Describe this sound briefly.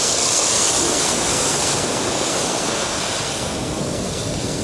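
Recorded sea surf.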